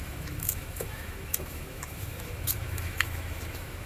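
Fingers tearing open the rind of a rambutan: a few faint, scattered crackles and clicks over a low steady hum.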